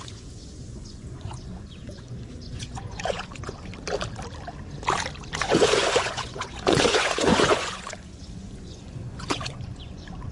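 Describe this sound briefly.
Water splashing and sloshing as a woven bamboo fish trap is handled and pushed down into shallow water.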